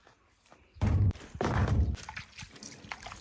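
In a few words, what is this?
fish scaling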